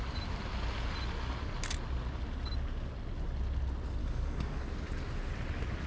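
Steady city street traffic noise with a low rumble. One sharp click about two seconds in, and three faint short high beeps in the first three seconds.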